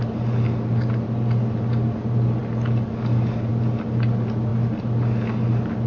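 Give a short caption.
A man chewing a mouthful of pike ceviche.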